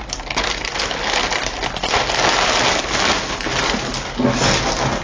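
Clear plastic sheet crinkling and rustling as it is handled and moved, a dense run of crackles that is loudest through the middle.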